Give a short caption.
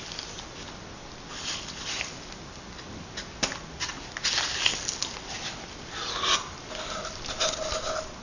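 A paper cup is peeled and torn away from a hardened chocolate cup, with paper crinkling and tearing in bursts. There are a few sharp knocks.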